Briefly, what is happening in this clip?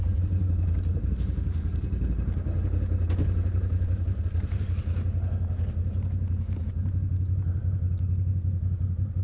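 Can-Am 6x6 ATV's V-twin engine running at a steady speed, a deep even hum that holds unchanged throughout.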